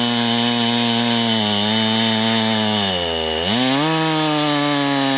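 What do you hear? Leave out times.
Gas chainsaw running at full throttle cutting into a log. Its pitch drops each time the chain bites into the wood and climbs back, several times.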